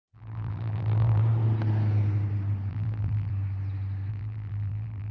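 A motor vehicle's engine: a steady low hum with a rush of noise that comes in suddenly, peaks about half a second in, then slowly fades.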